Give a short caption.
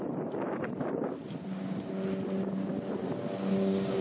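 Wind buffeting the microphone over the wash of open sea.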